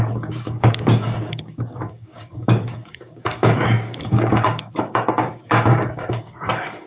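Skateboard parts being handled and fitted onto a truck axle: an irregular run of clicks and dull knocks from the metal truck, wheel, bearing, nut and tool against the deck and the wooden work board.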